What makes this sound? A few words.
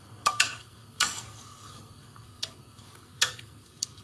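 spoon and pot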